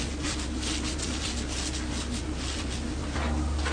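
Rustling and brushing of terry-cloth towels being tucked around a soap mould, a run of short soft scratchy strokes over a low steady hum.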